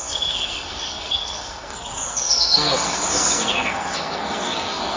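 Woodland birdsong: several short high songs and calls, with a quick descending trill about two to three seconds in, over a steady background hiss.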